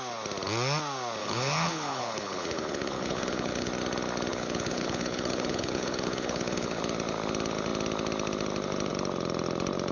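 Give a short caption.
Homelite XL two-stroke chainsaw idling steadily.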